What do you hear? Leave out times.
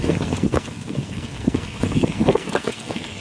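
Mountain bike rolling downhill over a rough dirt track: tyres rumbling.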